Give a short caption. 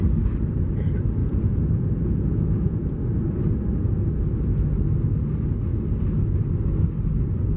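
Cabin noise of an Airbus A320-214 with CFM56 engines rolling out along the runway after touchdown, spoilers deployed: a loud, steady rumble of the engines and wheels.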